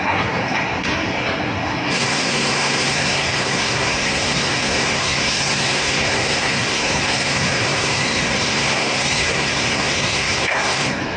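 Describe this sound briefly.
Compressed-air paint spray gun hissing as it sprays.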